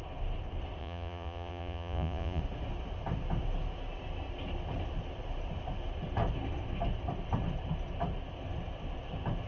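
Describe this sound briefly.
Passenger train running at speed, heard from inside the carriage: a steady low rumble of wheels on rail with scattered clicks and knocks.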